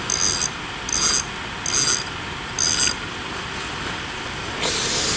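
Carp reel's clutch giving line in four short bursts of rapid clicking, evenly spaced about a second apart, as a hooked carp pulls against the rod. Near the end a steadier rustling follows.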